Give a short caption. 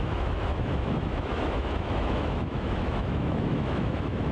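Steady wind buffeting the microphone over the wash of shallow sea water on a tidal shore.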